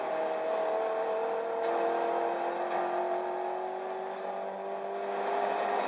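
1995 Plymouth Neon ACR's 2.0-litre SOHC four-cylinder engine pulling under acceleration, its pitch climbing slowly and steadily, heard from inside the cabin.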